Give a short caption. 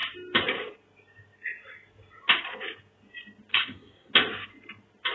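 A strainer ladle scooping boiled pork balls out of a pan, making about seven short knocks and scrapes against the pan.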